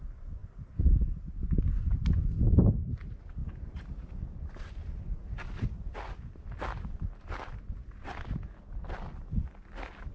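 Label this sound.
footsteps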